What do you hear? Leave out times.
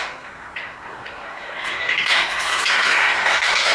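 Marbles rolling and clattering down a plastic marble-run toy, with a continuous rolling rattle and many sharp clicks as they drop through the track pieces.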